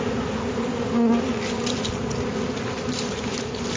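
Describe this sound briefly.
A swarm of honey bees buzzing: a steady hum from the clustered mass, with single bees flying close past. A few brief knocks stand out.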